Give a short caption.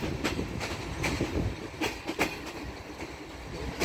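Moving passenger train heard from aboard: a steady low rumble of wheels on the track, with irregular sharp knocks as the wheels clatter over rail joints and points.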